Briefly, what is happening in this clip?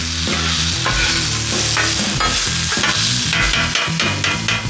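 Thin-sliced ribeye sizzling on a Blackstone flat-top griddle while a steel spatula chops and breaks it up. The spatula edge clacks on the griddle plate in a few scattered taps.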